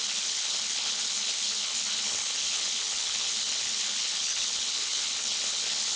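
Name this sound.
hiss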